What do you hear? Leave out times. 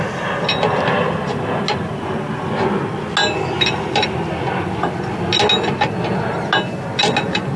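Metal wrench clinking against the front differential's large fill plug as the plug is loosened.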